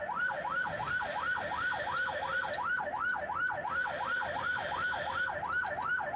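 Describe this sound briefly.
Ambulance siren on a fast yelp, heard from inside the ambulance's cab.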